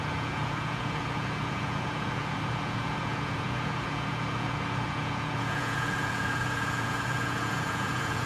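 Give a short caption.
Metal lathe running steadily while an insert turning tool takes a cut along a shaft, with a constant machine hum under the hiss of the cut.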